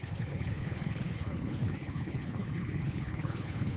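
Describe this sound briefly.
Motorcycle engine running while the bike is ridden over a mud-covered road, its fast low pulse steady under a rush of road and wind noise.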